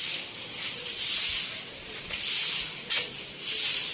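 A stiff grass broom sweeping a tiled floor in regular strokes, a hissing swish about every second, with one sharp click about three seconds in.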